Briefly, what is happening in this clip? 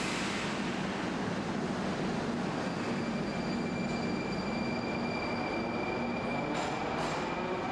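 Moscow metro train running at the platform with a steady, loud rumble.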